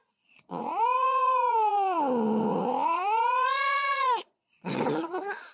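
Domestic cat's angry yowling: a yowl that breaks off just after the start, then one long drawn-out yowl that sinks low in pitch in the middle and rises again. A shorter, rougher cry follows about half a second later, then the sound stops.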